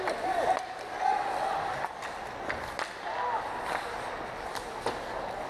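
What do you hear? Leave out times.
Ice hockey play: skate blades scraping and cutting the ice, with frequent sharp clacks of sticks and puck and players shouting now and then.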